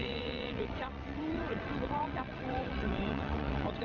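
People talking over the steady crowd noise of a busy street. A brief steady pitched tone sounds just after the start.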